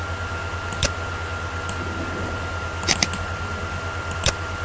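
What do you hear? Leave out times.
Computer mouse clicks: a single click.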